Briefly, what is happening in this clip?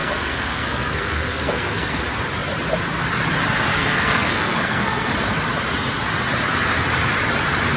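Model trains running on the track of a layout.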